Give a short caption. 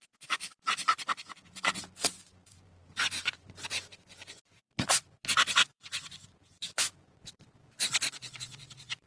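Cross Townsend fountain pen nib scratching faintly across notebook paper in short, irregular writing strokes.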